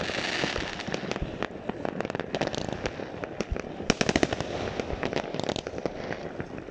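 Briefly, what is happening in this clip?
Aerial fireworks going off without a break: a dense run of pops and crackles.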